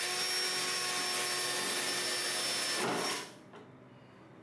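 Cordless drill running at speed, boring a hole through a thin aluminum oil tank, about a sixteenth of an inch thick. It runs steadily for about three seconds, then stops.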